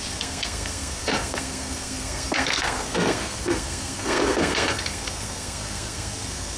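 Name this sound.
rummaging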